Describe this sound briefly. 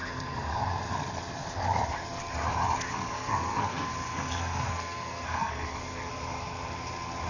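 A Bouvier des Flandres puppy and a German Shepherd playing tug.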